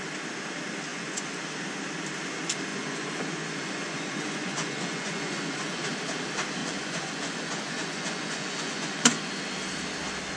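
Cabin noise of a McDonnell Douglas MD-83 taxiing: a steady hum from its tail-mounted jet engines, with light ticks as the wheels roll over the concrete pavement joints. One sharp click about nine seconds in is the loudest moment.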